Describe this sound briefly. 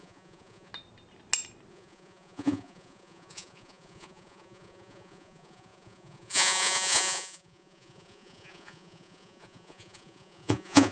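Hard plastic and metal clicks and knocks as a CO2 capsule is fitted into a pistol magazine and screwed home with a hex key.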